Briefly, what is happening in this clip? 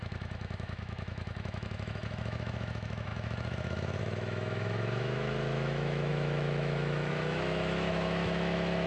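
Polaris RZR Turbo's engine through its stock (OEM) exhaust, measured for loudness.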